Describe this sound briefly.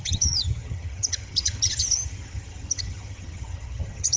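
Caged 'king konin' songbird singing.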